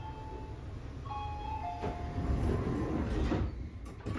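Passenger doors of a Tobu 60000 series electric train closing: a short chime of a few tones stepping down in pitch, then the sliding doors running shut and meeting with a thump about three and a half seconds in, followed by a few clicks as they lock.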